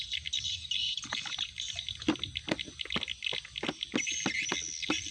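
Fish feed being scattered by hand from a plastic tub onto a lake: an irregular run of short sharp clicks and small plops, several a second, starting about a second in, over a steady high background hiss with a few bird chirps.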